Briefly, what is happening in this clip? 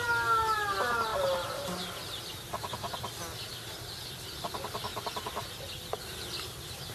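Rooster crowing.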